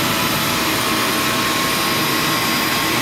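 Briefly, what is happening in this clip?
Steady whirring hum of a running fan motor, even throughout, with a few faint steady tones over it.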